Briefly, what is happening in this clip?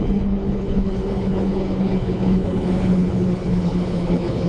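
SNCB AM08 Desiro electric multiple unit moving along the platform.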